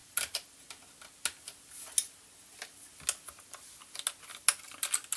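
Small precision screwdriver undoing the tiny screws of a laptop optical drive's metal mounting frame: faint, irregular clicks and ticks of the driver tip and small metal parts being handled.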